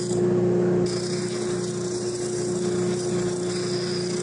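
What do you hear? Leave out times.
Dust collector running with a steady hum.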